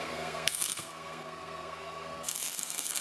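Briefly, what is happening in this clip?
Electric arc welding on steel.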